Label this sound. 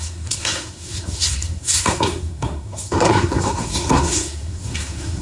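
light switch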